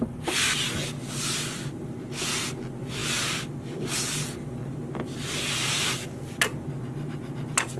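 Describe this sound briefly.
Hands rubbing and sliding over a wooden board on a plywood-topped work bed: a run of short scuffing sweeps.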